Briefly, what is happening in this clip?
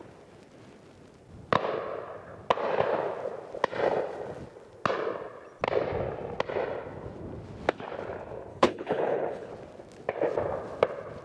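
Shotguns firing along a line of guns at driven pheasants: about a dozen shots at irregular intervals, some close and some farther off, each with an echoing tail.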